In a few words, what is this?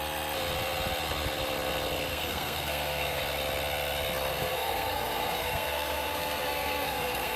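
air compressor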